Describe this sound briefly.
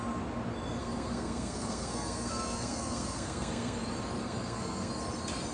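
Steady rumble and hum of Tokaido Shinkansen trains at a station platform, with thin high squealing notes that come and go over it.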